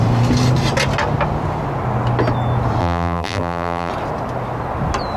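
Clay roof tiles clinking and knocking, several sharp clinks as they are handled and set on the roof, over a steady low hum.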